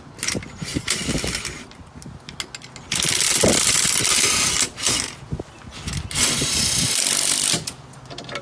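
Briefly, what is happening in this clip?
Cordless drill running in bursts while it turns the threaded rods of a coil spring compressor on a truck coilover, compressing the spring.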